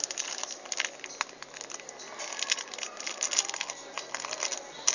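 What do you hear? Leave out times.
Irregular crackling and clicking of a small plastic toy and its packaging being handled close to the microphone.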